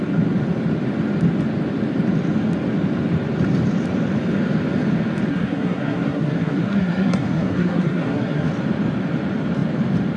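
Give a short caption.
Steady road and engine noise of a moving car, heard from inside the cabin: an even, low rumble.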